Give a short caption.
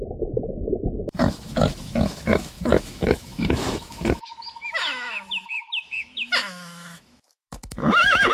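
A string of animal calls, one after another.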